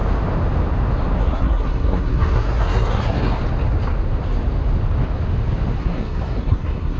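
Wind buffeting the microphone of a moving camera: a loud, steady rumble, heaviest in the low end.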